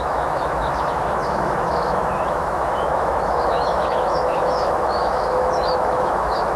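Songbirds singing: many quick, scattered chirps and twitters over a steady rushing background noise.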